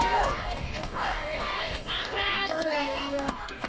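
Spectators and players yelling and cheering during a play in a softball game: one long held high shout at the start, then several excited voices overlapping. Two sharp knocks come near the end.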